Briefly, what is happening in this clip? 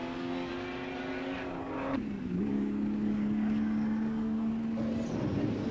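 Racing car engines at high speed, several cars passing one after another with their engine notes rising and falling in pitch as each goes by.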